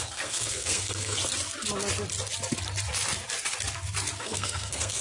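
Footsteps crunching and rustling through dry leaf litter on stone steps, a quick irregular crackle over a low rumble of the hand-held phone moving.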